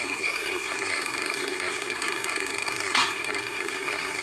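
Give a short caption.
JURA E8 automatic coffee machine running a steady, even hum as it froths and dispenses milk foam for a flat white.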